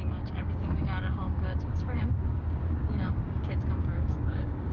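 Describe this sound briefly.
Steady low rumble of a moving car heard from inside its cabin, with muffled voices over it.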